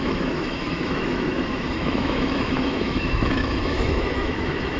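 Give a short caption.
YT Tues downhill mountain bike ridden fast down a dirt jump trail: a steady rush of wind over the camera microphone mixed with tyre roar on packed dirt and the rattle of the bike.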